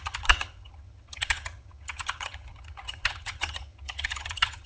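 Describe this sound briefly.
Keychron K2 (V2) mechanical keyboard with clicky blue switches being typed on at a quick steady pace: a dense run of key clicks broken by a few brief pauses.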